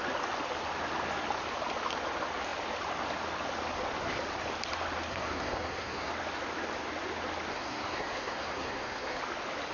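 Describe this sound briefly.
Creek water running steadily, an even rushing sound.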